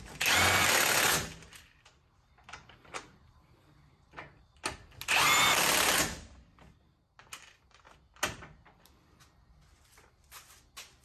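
Cordless impact wrench hammering in two bursts of about a second each, a few seconds apart, driving the brake caliper bolts home. Small metallic clicks and knocks of tool and parts handling between and after.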